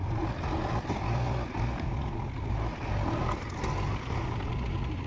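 JCB 3DX Eco backhoe loader's diesel engine running as the machine drives over the dirt, a steady low drone.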